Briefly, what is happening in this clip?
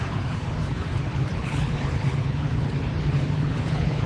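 A steady low rumble, like an engine running.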